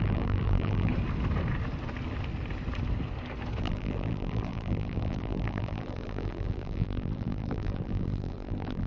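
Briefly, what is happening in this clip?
Wind buffeting the microphone while mountain bike tyres rumble over a dirt trail, a loud continuous noise, with occasional short clicks from the bike.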